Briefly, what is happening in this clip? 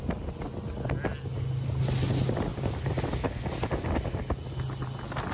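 Speedboat engine running steadily under way over choppy water, with wind rushing and buffeting the microphone.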